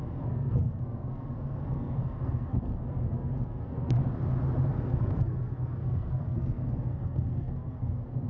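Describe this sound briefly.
Steady road and engine rumble of a car driving at speed, heard from inside the cabin.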